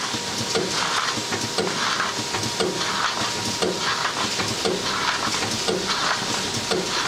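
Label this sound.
packaging machine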